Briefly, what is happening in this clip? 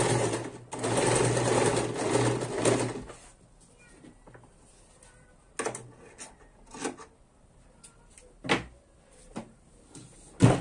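Electric domestic sewing machine stitching a seam.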